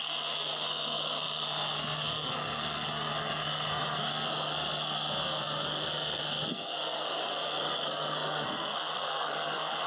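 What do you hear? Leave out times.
Farm tractor engine running steadily.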